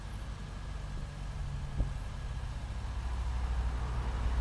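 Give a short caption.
Steady low engine and road-traffic rumble.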